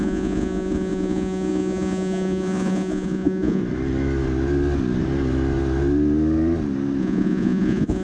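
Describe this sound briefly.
Honda dirt bike's single-cylinder four-stroke engine being ridden hard, revving up and dropping off again and again as the rider shifts through the gears and rolls off the throttle.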